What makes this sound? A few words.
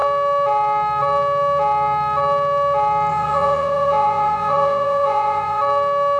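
police siren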